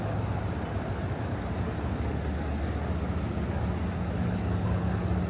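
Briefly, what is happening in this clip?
Steady city street traffic: car engines and tyre noise on the road.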